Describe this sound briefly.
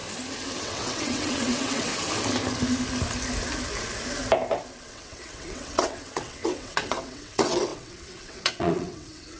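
Blended tomato puree poured into a hot kadai of frying tomatoes, sizzling steadily.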